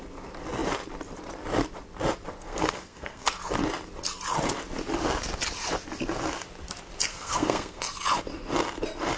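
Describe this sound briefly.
Shaved ice being bitten and chewed.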